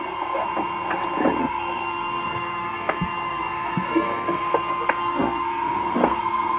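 A steady hum made of several held tones, with scattered light clicks and ticks.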